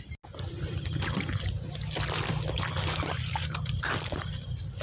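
Shallow water sloshing and splashing, with scattered sharp clicks.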